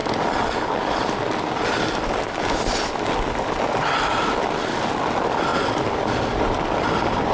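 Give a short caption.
Fat bike squeaking while being ridden.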